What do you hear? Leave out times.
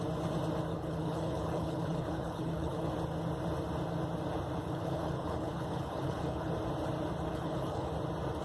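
Single-deck bus's diesel engine running with road noise, heard from inside the passenger saloon as the bus drives along.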